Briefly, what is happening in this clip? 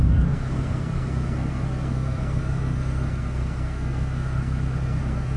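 Jeep Wrangler's engine and drivetrain running steadily at low speed as it crawls along a rocky dirt trail.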